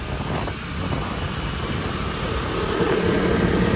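Steady low rumble of road traffic and a moving vehicle, growing slightly louder, with a faint pitched sound joining near the end.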